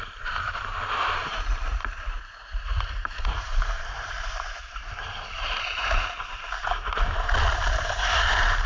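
Snowboard sliding and scraping over snow on a descent, the scrape swelling and easing with the turns, heaviest in the second half. Wind buffets the microphone underneath as a constant low rumble.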